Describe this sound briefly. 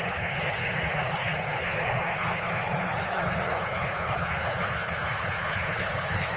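Airbus A321 twin turbofan engines spooling up to takeoff thrust on the runway.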